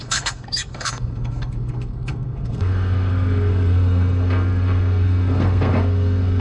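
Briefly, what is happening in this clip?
Old pickup truck's engine running while it is backed up to a trailer.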